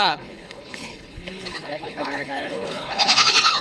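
Goats bleating: a short call right at the start and a longer, wavering bleat about three seconds in.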